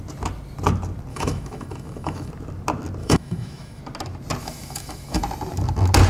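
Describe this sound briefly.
Handling noises of a Lutron Sunnata Pro dimmer going into its wall box: scattered small clicks, knocks and scrapes as it is pushed in and screwed to the box with a screwdriver.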